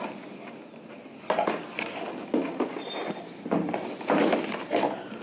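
Cardboard box and packaging tray being handled: after a quiet start, a few short, light knocks and rustles, beginning about one and a half seconds in.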